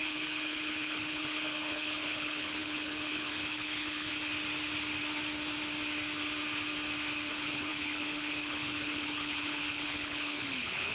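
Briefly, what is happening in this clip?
Suzuki Katana's inline-four motorcycle engine running through a Super Combat aftermarket muffler at a steady cruise, over heavy rushing wind noise.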